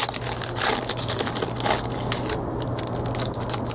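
Foil trading-card pack crinkling as it is ripped open, in a few sharp crackly bursts in the first two seconds, then quieter rustling as the cards are slid out.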